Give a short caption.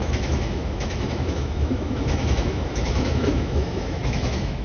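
Freight wagons rolling past at low speed.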